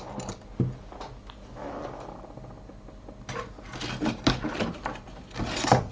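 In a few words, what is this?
clicks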